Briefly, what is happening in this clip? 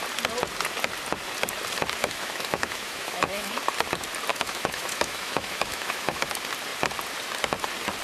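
Steady rain pattering on forest foliage, a dense hiss full of separate drop ticks.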